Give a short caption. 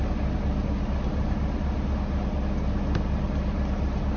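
Truck engine running steadily, a low even hum.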